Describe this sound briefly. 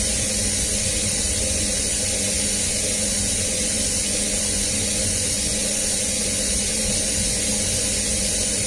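Front-loading washing machine with its drum at rest, water flowing through it with a steady hiss over a faint steady hum.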